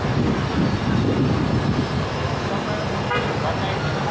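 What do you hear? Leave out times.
Steady distant engine noise of a Boeing 737 jet airliner taxiing, with indistinct voices of people talking.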